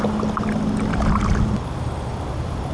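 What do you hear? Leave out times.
Kayak paddle strokes and water moving along a plastic fishing kayak's hull, with a few light knocks.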